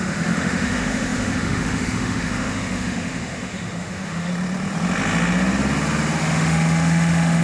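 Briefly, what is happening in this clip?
Nissan Patrol four-wheel drive's engine revving up and down as it works through deep mud ruts.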